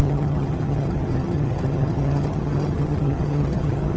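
Cab interior sound of a Land Rover 90 with a V8 engine on a four-barrel carburettor, driving at a steady pace: an even low engine drone mixed with road and transmission noise.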